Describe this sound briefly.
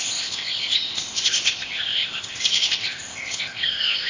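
Several songbirds singing at once, a dense overlapping chorus of high chirps, trills and warbles that carries on without a break.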